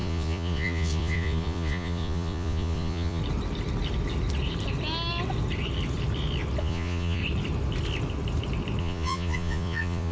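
Young puppies whining: one clear rising-and-falling whine about halfway through, with faint short squeaks scattered around it, over a steady low background hum.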